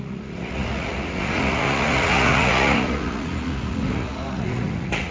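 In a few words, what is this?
vehicle engine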